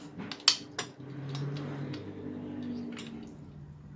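Chopsticks clinking against a small glass bowl, a sharp clink just under a second in and another about a second in, then stirring through raw chicken slices wet with soy sauce for about two seconds.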